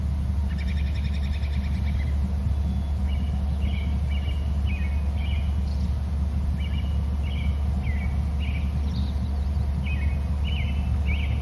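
A bird calling: a short trill about half a second in, then a run of short chirping notes repeated every half second or so, over a steady low hum.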